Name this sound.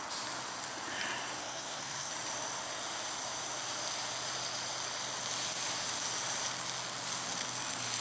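sizzling meat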